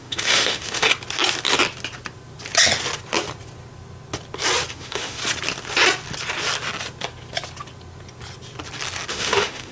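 A latex 260 modelling balloon rubbing and crinkling under the fingers as it is twisted and folded into shape, in short irregular bursts that stop about nine and a half seconds in.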